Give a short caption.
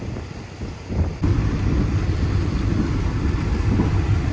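Passenger train running, heard from an open carriage window.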